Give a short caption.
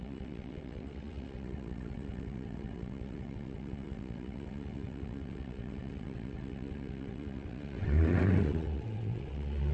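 Dodge Charger Scat Pack's 6.4-litre HEMI V8 running with the mufflers deleted: idling steadily.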